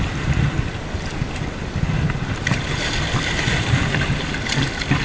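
Sea water washing and lapping against shore rocks, with wind on the microphone and a few faint ticks.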